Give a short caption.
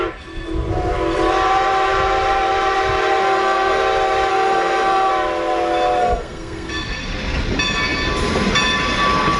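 Steam whistle of Baldwin 2-10-0 No. 90 blowing for a grade crossing.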